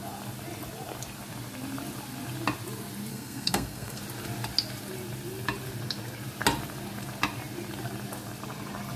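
Two breaded prawn rissóis deep-frying in hot oil, sizzling steadily, over a low steady hum. A handful of sharp taps sound through it, the loudest about three and a half and six and a half seconds in.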